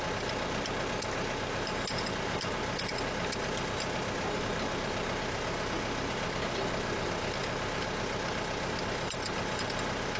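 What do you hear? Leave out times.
John Deere 4052 compact tractor's diesel engine idling steadily, with scattered sharp metal clicks and clinks as the top link of the three-point hitch is worked by hand.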